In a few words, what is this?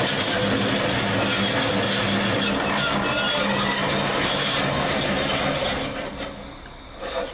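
bandsaw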